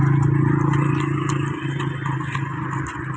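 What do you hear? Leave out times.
Street traffic.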